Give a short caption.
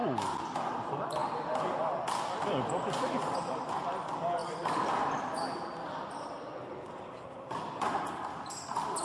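A small rubber handball slapped by hand and smacking off the front wall and floor again and again during a rally, the hits coming at an irregular pace and ringing in a large indoor hall. Voices call and talk alongside the hits.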